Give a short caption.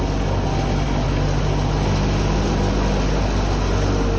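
Končar NT 2200 low-floor electric tram running steadily along the track, heard from inside the driver's cab. Its wheels rumble on the rails under a low hum, and faint whining tones drift slowly up and down in pitch.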